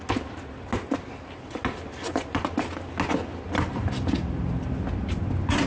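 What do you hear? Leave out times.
Basketball dribbled on an asphalt driveway: a string of sharp, irregular bounces during one-on-one play.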